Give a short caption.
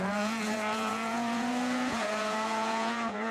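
F2000-class front-wheel-drive rally cars racing past one after another, each engine revving hard. The pitch climbs and drops over and over with gear changes and lifts for the bends. The sound switches abruptly from one car to the next a few times.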